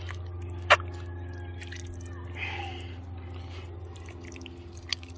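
Metal spatula stirring thick chili in a cast-iron Dutch oven: soft wet squishing, with a sharp clink of metal on the pot about half a second in and another near the end, over a steady low hum.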